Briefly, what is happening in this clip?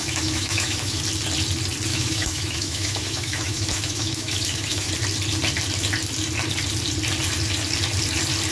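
Grouper head pieces sizzling in hot oil in a frying pan, a steady hiss dotted with fine crackles, over a low hum.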